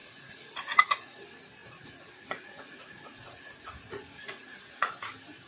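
A wooden spoon scraping and tapping against a plate and a metal pan as chicken pieces are pushed off the plate into the spinach and stirred: a few scattered sharp clicks and knocks, the loudest about a second in, over a faint background.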